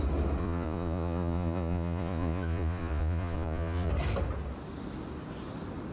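Alstom Citadis tram running, a loud low rumble with faint steady whining tones above it. A brief clatter of clicks comes about three and a half seconds in, and the rumble falls away about four and a half seconds in.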